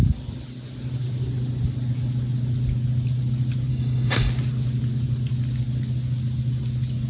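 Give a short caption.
An iron striking a golf ball on an approach shot.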